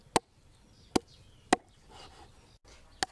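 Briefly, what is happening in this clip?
Knife chopping raw meat on a wooden chopping board: sharp single strikes, about two dozen, coming irregularly in short runs with pauses between.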